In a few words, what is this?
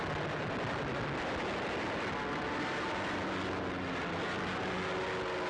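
aircraft engine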